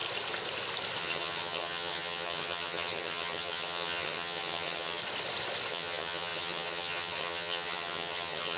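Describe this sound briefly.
Icy brook babbling steadily as its water runs over rocks and between ice shelves.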